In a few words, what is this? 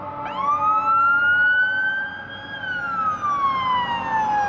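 siren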